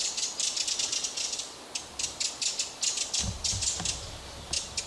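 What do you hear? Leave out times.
Redwing's harsh rattling alarm call.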